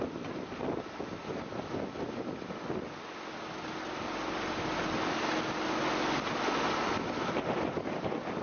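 Wind buffeting the microphone over rushing water from a boat moving at speed, with a faint steady hum in the middle.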